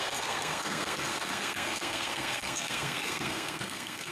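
Bachmann HO scale model train running on its track: the diesel locomotive's small electric motor and gears whir steadily, with scattered clicks from the wheels over the rail joints.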